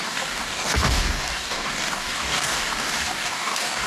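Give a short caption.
Water trickling and running through a beaver dam, with scattered splashes and knocks as sticks and debris are pulled out of the dam and thrown aside.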